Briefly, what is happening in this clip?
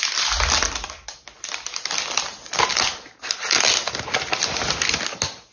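Crinkling and rustling of a sterile surgical glove wrapper being peeled open and unfolded, full of sharp crackles.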